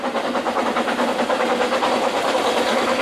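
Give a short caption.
Double-headed narrow-gauge steam train, the Double Fairlie Merddin Emrys and the Hunslet 2-6-2T Russell, approaching.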